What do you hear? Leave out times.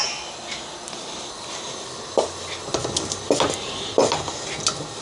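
Cookware and utensils clattering in a kitchen: a string of clinks and knocks.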